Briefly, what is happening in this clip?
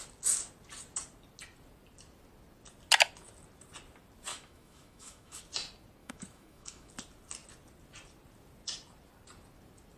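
Close-miked eating sounds: wet smacking and chewing on shrimp and snow crab, in irregular clicks and smacks.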